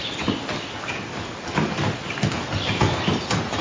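A palomino gelding's hooves striking and scuffing the soft dirt of an arena floor as it turns under saddle: an irregular run of footfalls, the sharpest about three and a half seconds in.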